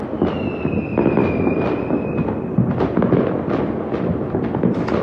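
New Year's Eve fireworks and firecrackers going off all around, with many irregular bangs and cracks. Near the start a whistling firework sounds one high whistle, falling slightly in pitch over about two seconds.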